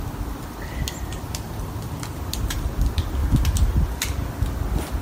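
Serotinous pine cones clicking as their scales pop open in the heat and release seeds: faint, sharp clicks at irregular intervals, several a second at times, over a low rumble.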